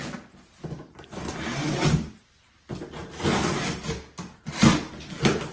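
A blade slitting the packing tape on a cardboard box, heard as several scraping strokes with the cardboard rustling and scuffing under the hands.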